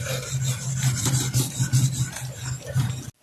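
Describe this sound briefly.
Steel putty knife blade laid flat and rubbed on a whetstone.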